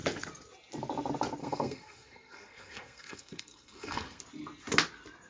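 Doberman pinscher giving a drawn-out, low vocal sound about a second in, lasting about a second. Sharp knocks just after the start and about five seconds in, the second the loudest sound.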